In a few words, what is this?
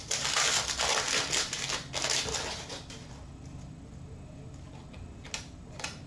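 trading cards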